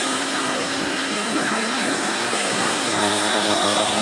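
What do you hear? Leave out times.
A large engine running steadily nearby with a low, even hum.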